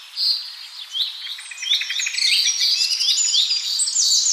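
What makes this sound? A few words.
birdsong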